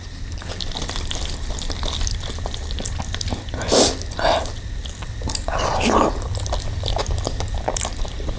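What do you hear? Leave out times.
Close-miked eating by hand: wet chewing and lip-smacking of rice mixed with mashed potato bharta, ghee and dal, with squelching of the food worked between the fingers and a spoon clinking in a steel bowl of dal. A steady low hum runs under it.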